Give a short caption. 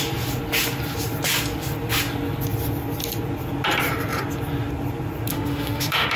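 Metal hand tools clinking as a pair of slip-joint pliers is picked up and brought to the engine: a few scattered sharp clicks.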